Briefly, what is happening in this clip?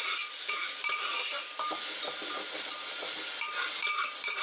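Chopped tomatoes sizzling and frying in hot oil in a pressure cooker, with a steady hiss, while a steel spoon stirs them, scraping and clicking against the pot with brief ringing tones.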